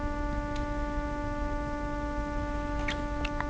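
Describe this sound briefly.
Steady electrical hum made of several level tones.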